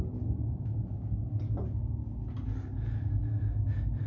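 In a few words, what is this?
ambience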